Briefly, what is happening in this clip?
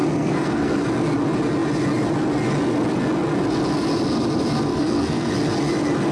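Live noise performance: a loud, dense, unbroken wall of rumbling noise with no beat or rhythm.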